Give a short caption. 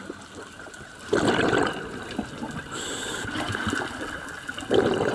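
Scuba diver breathing underwater through a regulator.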